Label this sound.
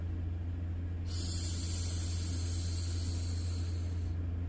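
shushing voice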